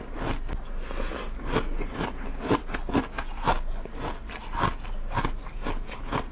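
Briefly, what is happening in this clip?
Mouthfuls of shaved ice crunched and chewed close to a clip-on microphone: a dense, continuous run of crisp crackling crunches.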